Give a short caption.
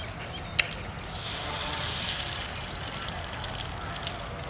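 Eggs frying on a black iron griddle over a wood fire: a couple of sharp taps as an egg is cracked.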